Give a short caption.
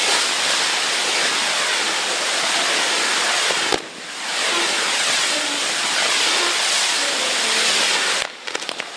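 Fireworks crackling loudly and densely without a break, with long whistles that slide down in pitch.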